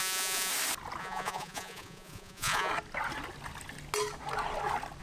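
Marinated stingray pieces and their thick masala liquid poured from a metal bowl into a large cooking pot, a loud rushing splash that stops about a second in. After it, a long metal ladle stirs in the pot, with a few scrapes and clinks against the metal.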